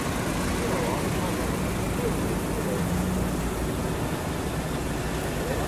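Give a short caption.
Car engine idling with a steady low hum under a constant background noise, with faint voices.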